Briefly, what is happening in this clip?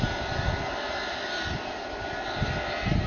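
Airbus A320-family jet airliner's turbofan engines running as it taxis, a steady whine with several tones, over irregular low gusting rumbles.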